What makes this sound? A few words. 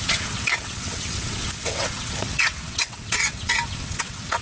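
frying food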